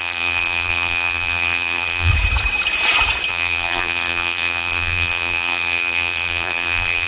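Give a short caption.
Water trickling among rocks, with scattered clicks of stones being shifted by hand and a thin, steady high-pitched whine.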